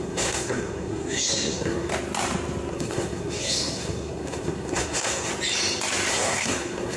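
A cardboard shipping box being pulled open and a styrofoam lid lifted out of it: short bursts of scraping and rustling, busiest near the end, over a steady low hum.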